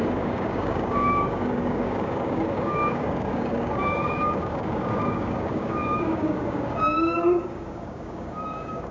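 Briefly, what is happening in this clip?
Diesel engine of a DAF 2800 heavy tractor unit running low and steady as it crawls along hauling a wide load.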